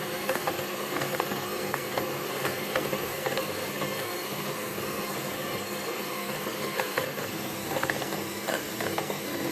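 Electric hand mixer running steadily at a constant speed, its wire beaters whipping instant coffee, sugar and warm water into a thick creamy foam in a glass bowl; an even motor whir with light ticks of the beaters against the glass.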